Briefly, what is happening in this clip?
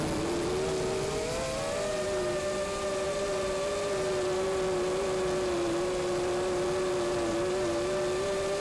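Quadcopter's electric motors and propellers whining steadily, heard from the camera on board, with wind rushing over the microphone.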